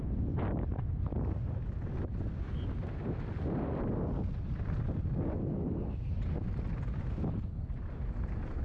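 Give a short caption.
Heavy wind buffeting on the microphone of a downhill mountain bike at speed, with the tyres running over dry dirt and gravel and the bike rattling and knocking over bumps. A few brief high squeaks come through.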